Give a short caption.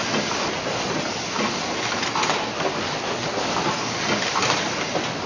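Syringe production line machinery running.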